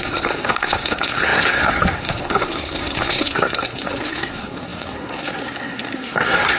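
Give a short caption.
Scattered clicks and light taps from a fishing rod and line being handled while a caught mackerel is brought in.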